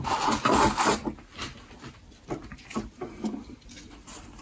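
Hands handling tools and wire around a guitar control plate: a rustle over the first second, then scattered light clicks and soft taps.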